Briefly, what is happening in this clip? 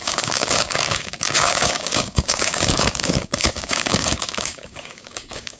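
Plastic trading card pack wrappers crinkling and tearing as hands rip the packs open.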